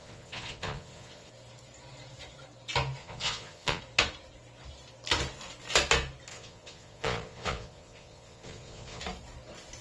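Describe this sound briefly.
Scattered light clicks and knocks of a window-screen frame being handled while the old spline is pulled out of its channel, over a faint steady low hum.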